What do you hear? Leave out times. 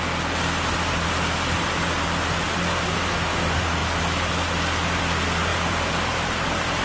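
Many water jets of a large fountain splashing steadily into its basin: a constant hiss with a low hum underneath.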